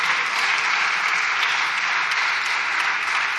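Deputies in a parliamentary chamber applauding steadily, a dense sustained clapping from many hands.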